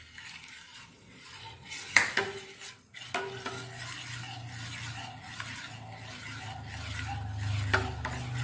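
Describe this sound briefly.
Steel ladle stirring hot milk in a stainless steel pot, scraping and now and then clicking against the metal, as lemon juice curdles the milk into chhena.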